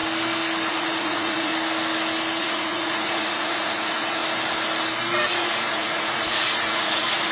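Electric hair clippers running with a steady buzz while a head is shaved, getting louder for a moment a few times in the second half.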